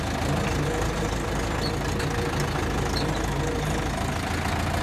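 Farm tractor's diesel engine running steadily at low revs, heard from the driver's seat while the tractor reverses.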